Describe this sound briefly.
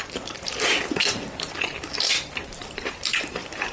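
Plates and cutlery clinking and knocking during a meal.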